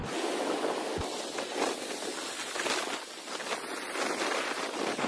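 Heavy surf from a rough sea: waves breaking and washing over rocks in a steady, loud hiss of foam and spray. Wind buffets the microphone at the start and again near the end.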